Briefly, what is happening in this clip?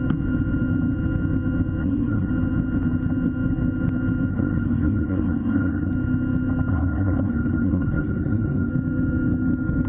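Diver propulsion vehicle (underwater scooter) running underwater.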